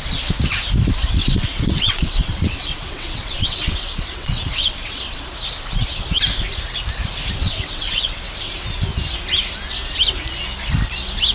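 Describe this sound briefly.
Small flock of goldfinches twittering as they feed, many short high calls overlapping throughout.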